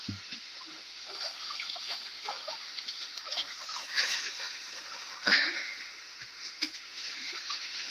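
Shallow river water running over stones, with hands splashing and scooping water while washing; two louder splashes come a little past the middle.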